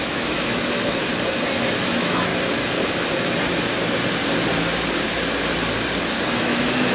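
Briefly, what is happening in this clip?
Lifted Jeep on 37-inch tyres driving slowly: engine running steadily and tyres crunching over rocky ground.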